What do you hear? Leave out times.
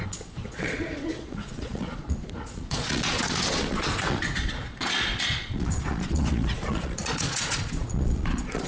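Two dogs, a small West Highland white terrier and a larger dog, play-fighting and chasing.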